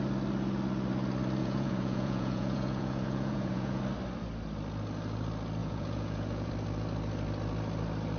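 Vintage Ford tractor engine running steadily at low speed while driving through snow; about four seconds in, the engine note drops to a slightly lower speed and keeps running.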